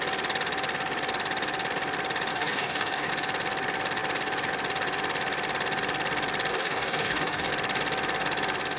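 Film projector running: a steady, fast mechanical clatter with a steady tone under it, fading out at the end.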